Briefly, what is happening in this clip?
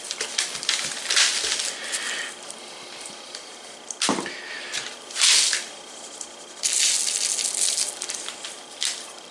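Hands working seasoning over a whole raw chicken on a sheet of paper: irregular rustling and crinkling of the paper, shakes of dry seasoning from a shaker jar, and a few sharp knocks as the jar and bird are handled.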